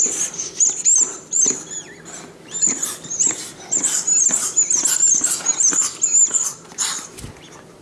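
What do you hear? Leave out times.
Rubber chicken-leg squeaky toy being chewed by a young Doberman, squeaking rapidly and repeatedly in high-pitched, wavering squeaks.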